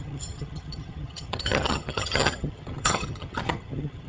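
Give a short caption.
Steel drill bits and chisels clinking against each other and clattering into the hard plastic slots of a tool case.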